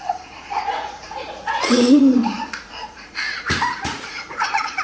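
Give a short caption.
Laughter and voices.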